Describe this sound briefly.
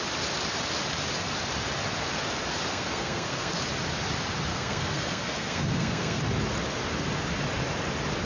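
Thunderstorm: steady rain with rolling thunder.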